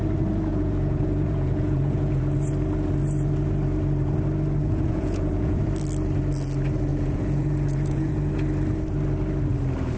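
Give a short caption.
Hidea 9.9 hp outboard motor pushing the boat along at a steady low trolling speed.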